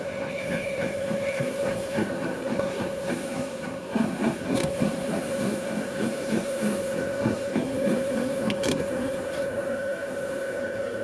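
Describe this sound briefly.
SLM-built 1910 steam rotary snowplough Xrotd 9213 at work, its steam cylinders driving the bogies and the rotor wheel: rhythmic chuffing beats and steam hiss over a steady high-pitched tone.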